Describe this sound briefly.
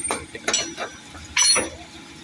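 Steel hand tools, a combination wrench and locking pliers, clinking against a steel diesel injector while its solenoid is worked loose.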